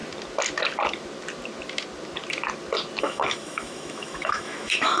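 Close-miked mouth sounds of drinking from a cup: gulps and swallows, then wet clicks and smacks of the lips and tongue, short and irregular.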